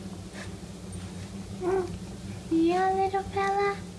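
Baby cooing: a short coo about two seconds in, then two longer, steady, high-pitched vowel coos near the end.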